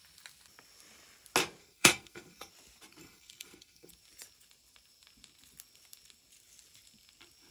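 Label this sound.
insect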